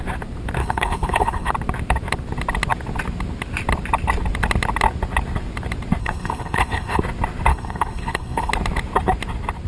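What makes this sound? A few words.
clicks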